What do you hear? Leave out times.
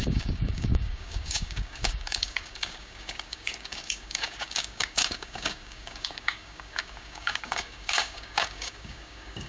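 Stiff clear plastic blister packaging being handled and opened, crackling with many irregular sharp clicks and snaps.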